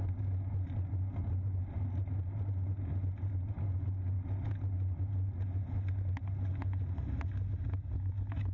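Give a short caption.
Steady low rumble of wind and road vibration picked up by a GoPro Hero 2 mounted on a bicycle's seat post while riding, with a few sharp ticks.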